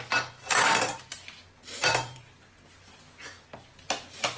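Dishes and eating utensils clinking and knocking against each other in a run of short clatters, loudest in the first second and again about two seconds in, lighter ones near the end.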